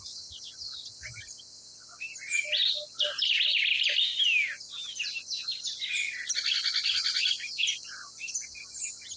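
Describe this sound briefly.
Lories calling.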